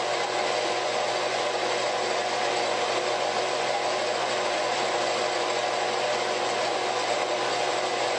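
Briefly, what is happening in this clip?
Metal lathe running at a raised speed, a steady whine of several held tones over a machining hiss. A homemade cone-cutting attachment is fed slowly through a light finishing cut on aluminium round stock.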